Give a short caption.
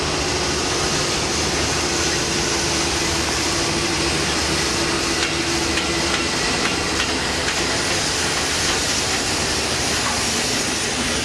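Electric locomotive running slowly through a rail yard.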